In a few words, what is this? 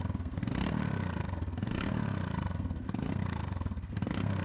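motorcycle engine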